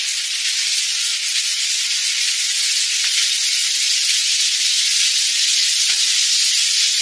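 Water pouring from a 12-inch square rainfall shower head, a steady hiss of spray that grows slightly louder.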